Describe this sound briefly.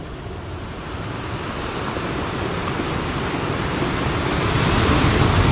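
Small waves breaking and washing up onto a sandy beach at the waterline.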